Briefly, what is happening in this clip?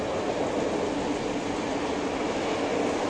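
Loaded open coal wagons of a long freight train rolling past: a steady rumble of steel wheels on the rails.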